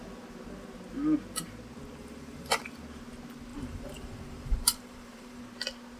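Mouth sounds of eating fried chicken: about five sharp smacks and clicks a second or so apart, a short hummed "mm" about a second in, and a few soft low thumps near the middle, over a steady low hum.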